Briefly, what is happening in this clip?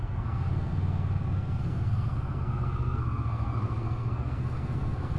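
Kawasaki motorcycle engine running steadily at low revs in slow stop-and-go traffic.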